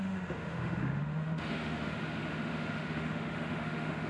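M109 Paladin self-propelled howitzer's diesel engine running, a steady low hum that dips in pitch briefly about a second in, with a brighter hiss joining shortly after.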